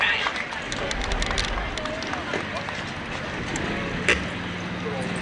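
Outdoor ambience of distant, indistinct voices with wind rumbling on the microphone, and one sharp click about four seconds in.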